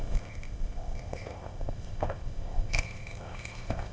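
A pause in speech: steady low hum with a few faint short clicks.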